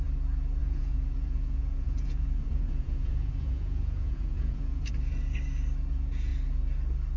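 Steady low drone of a car heard from inside the cabin, with a few faint, brief higher sounds over it.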